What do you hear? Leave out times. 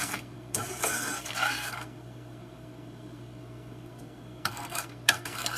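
Metal spoon stirring chocolate glaze in a stainless steel saucepan, scraping and clinking against the pan.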